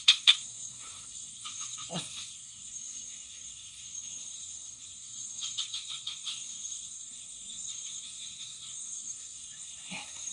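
Steady high chirring of insects at a swamp edge. Two short runs of fast, evenly spaced clicks cut through it, one right at the start and one about five and a half seconds in.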